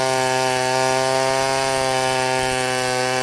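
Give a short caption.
Large two-stroke chainsaw running at high revs, ripping lengthwise through a log in freehand milling.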